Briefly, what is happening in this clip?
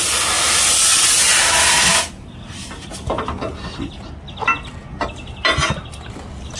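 Oxy-fuel cutting torch hissing steadily while cutting metal.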